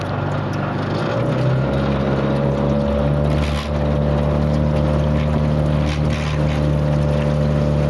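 Outboard motor running at a steady cruising speed, pushing a small aluminum boat across open river water, with a rush of water and wind noise around it. The engine's pitch steps up slightly about one and a half seconds in, then holds steady.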